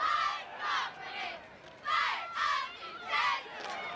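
Spectators at a football game shouting and yelling in short, high-pitched bursts, about six loud yells in a row while a play is run.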